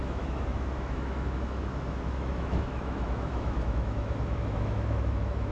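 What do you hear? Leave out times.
Steady road-traffic and car-engine noise with a strong low rumble.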